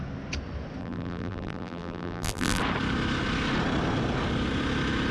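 Motorcycle engine running under wind rush. It changes abruptly and gets louder about two and a half seconds in.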